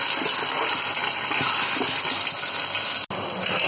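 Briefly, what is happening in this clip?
Cubed butternut squash sizzling in a stainless steel pot as it is stirred with a silicone spatula.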